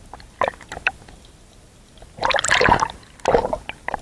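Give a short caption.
Underwater handling noise: irregular scrapes, rustles and knocks as a mesh catch bag and a plastic bag are handled close to the camera housing.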